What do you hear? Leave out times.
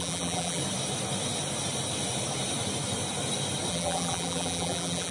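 Steady background hiss with no distinct events.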